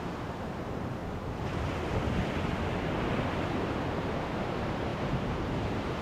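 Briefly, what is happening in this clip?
Ocean surf breaking close by, its foamy wash running up and back over wet sand in a continuous rush.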